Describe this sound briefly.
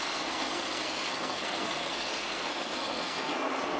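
Loud, steady machinery noise in a frigate's engine room, a constant heavy drone with no change in pitch.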